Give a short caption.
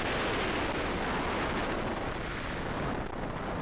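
Heavy wind rushing and buffeting over a harness-mounted camera microphone as a paramotor pilot flies a SAT spin, loud enough to saturate.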